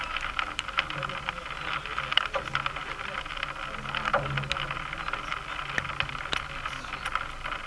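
Steady outdoor background noise with light rustling and many faint scattered clicks, with no single event standing out.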